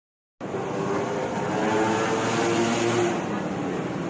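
Steady traffic and street noise of a roadside eatery, starting about half a second in, with a low hum that shifts in pitch partway through.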